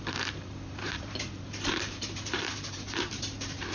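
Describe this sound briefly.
Chewing crunchy dried shiitake mushroom crisps.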